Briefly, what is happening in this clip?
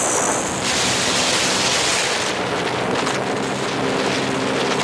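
Heavy wind noise on the microphone over the steady drone of a Sea-Doo Spark's 900 HO ACE three-cylinder engine running at speed, with water rushing past the hull.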